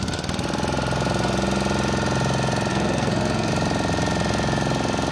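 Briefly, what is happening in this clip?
Fishing boat's engine running steadily with a fast knocking pulse.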